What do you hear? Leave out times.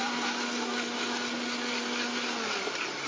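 Electric blender motor running steadily with a humming whine as it blends watermelon into juice.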